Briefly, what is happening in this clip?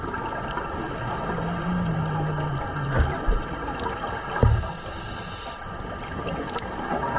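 Scuba diver's regulator breathing underwater.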